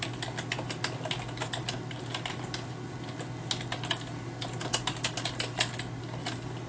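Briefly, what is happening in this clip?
Typing on a computer keyboard: irregular runs of key clicks.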